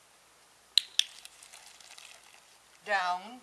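Two sharp clicks about a quarter second apart, followed by a second or so of faint ticking and rustling, then a short spoken word near the end.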